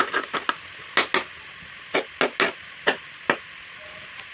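Metal slotted spoon knocking and tapping against the pan while the eggs are broken up and scrambled among the vegetables: a quick run of light taps, then several sharper, spaced knocks, over a faint steady hiss.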